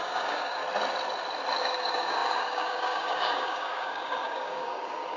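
Scale RC Scania 140 truck's sound module playing a steady V8 diesel idle.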